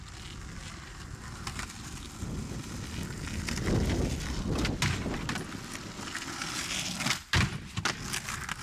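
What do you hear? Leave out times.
Skateboard wheels rolling on pavement, growing louder as the skater approaches.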